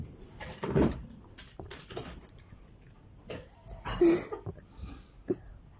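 A person's quiet, breathy vocal sounds: short breaths and small murmurs at irregular intervals, with no clear words.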